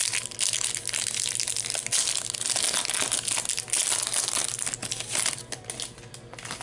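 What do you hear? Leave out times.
Foil wrapper of a Yu-Gi-Oh Cosmo Blazer booster pack crinkling as it is handled and torn open.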